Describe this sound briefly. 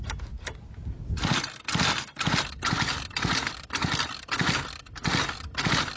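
Small two-stroke string-trimmer engine bolted to a scooter, firing in short sputtering bursts and cutting out several times.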